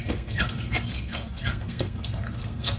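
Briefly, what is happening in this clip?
Hard clear ice being bitten and chewed close to the microphone: a dense run of sharp crunches and cracks.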